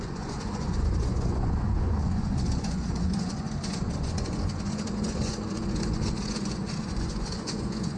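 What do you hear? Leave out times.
Street traffic.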